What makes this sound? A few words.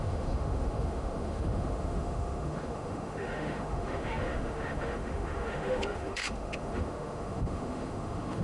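car engine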